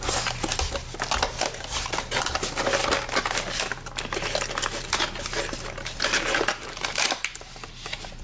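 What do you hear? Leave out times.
Toy unboxing handling noise: cardboard packaging clicking and scraping as wire twist ties are untwisted from the insert, and a clear plastic bag crinkling.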